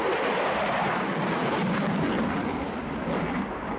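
Display aircraft engine noise: a loud, steady rushing sound that eases slightly near the end.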